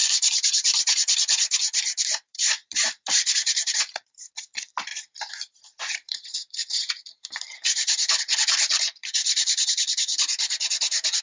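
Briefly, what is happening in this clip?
Bassoon cane rubbed back and forth on 220-grit sandpaper to sand its underside flat, in quick rasping strokes.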